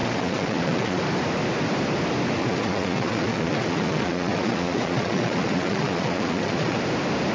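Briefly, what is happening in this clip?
A 9-inch angle grinder cutting through a clay brick, a loud, steady, harsh rushing noise with no clear whine.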